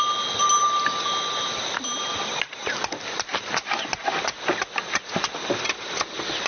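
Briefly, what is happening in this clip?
Irregular sharp knocks and taps.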